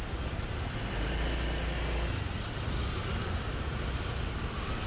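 Low, steady rumble of idling engines in stopped city traffic, with the low hum swelling for about a second near the start.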